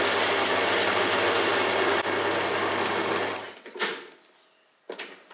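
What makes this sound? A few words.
bandsaw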